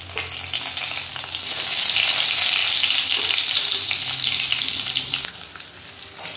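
Halved boiled eggs sizzling in hot mustard oil in a kadai, with a few light clicks. The sizzle grows louder about one and a half seconds in and eases near the end.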